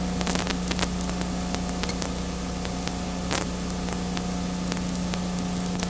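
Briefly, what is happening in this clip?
Steady static hiss and a low electrical hum from an old videotape transfer.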